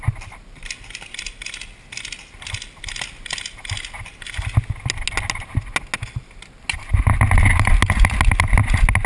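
A player's footsteps running over grass and dry dirt, with gear jolting against the body-worn camera, loud and dense from about six and a half seconds in. Before that, faint scattered pops and clicks.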